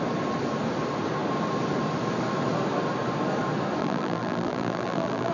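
N700-series Shinkansen train running slowly along a station platform: a steady rumble of wheels and running gear with a faint, thin, steady whine above it.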